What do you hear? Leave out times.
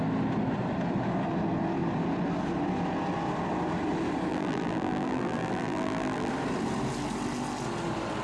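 A pack of hobby stock cars racing on a dirt oval, their engines running together in a loud, continuous mix. Several overlapping engine pitches waver up and down as the cars accelerate and lift through the turns.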